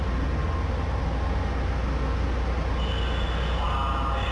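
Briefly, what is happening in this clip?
Amphibious vehicle under way at sea: its engine drones deep and steady under the rush of churning water from its wake.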